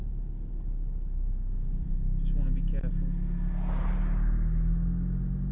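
Ford Fiesta ST Mk7's turbocharged 1.6-litre four-cylinder engine running steadily at low speed, heard from inside the cabin. About four seconds in, a rushing swell rises and fades as an oncoming car passes close by.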